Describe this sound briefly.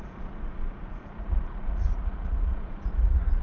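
Irregular low rumble of wind buffeting the microphone, swelling and fading in uneven gusts.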